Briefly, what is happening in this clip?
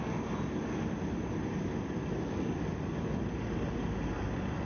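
Motorcycle riding along in traffic: steady engine and road noise with a low rumble of wind on the phone's built-in microphone.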